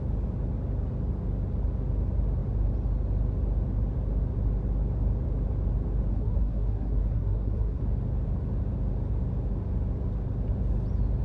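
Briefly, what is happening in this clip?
Steady low rumble of road traffic heard from inside a car stopped at an intersection, with cars and light trucks crossing in front.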